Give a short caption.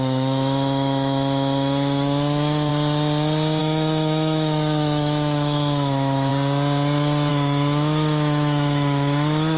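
Husqvarna chainsaw in a chainsaw mill, running at full throttle as it rips along a log; its pitch dips and recovers slightly as the chain loads up in the cut.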